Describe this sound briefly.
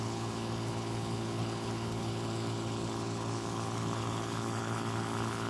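Tuxing portable water-cooled high-pressure PCP air compressor running steadily under load, a constant motor-and-piston hum as it pumps toward 3,000 PSI.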